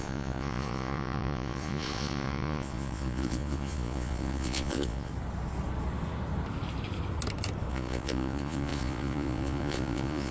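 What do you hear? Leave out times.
A steady low outdoor rumble.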